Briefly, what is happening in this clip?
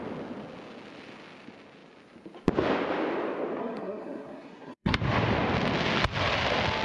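Aerial fireworks.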